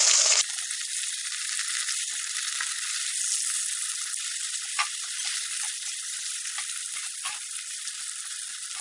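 Catla fish pieces frying in hot mustard oil in a kadai: a steady sizzle, louder in the first moment, with a few sharp crackling pops scattered through.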